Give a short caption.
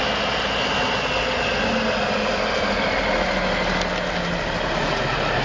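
Diesel engine of a 1989 Peterbilt 377 truck running as the truck drives slowly.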